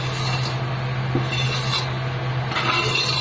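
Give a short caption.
A spatula scraping salt and browned frying residue across the bottom of an emptied metal wok in a series of short strokes, with a steady low hum underneath.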